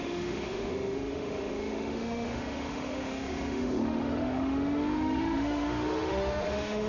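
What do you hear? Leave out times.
BMW E92 M3's S65 4.0-litre V8 accelerating hard under full throttle, revs climbing through the gears with a sudden dip in pitch at each upshift, several times.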